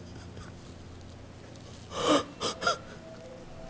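A man crying: after a quiet stretch, a sobbing gasp about halfway through, then two short catches of breath.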